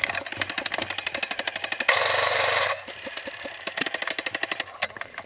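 Airsoft electric guns firing rapid full-auto bursts, with one much louder burst lasting about a second near the middle.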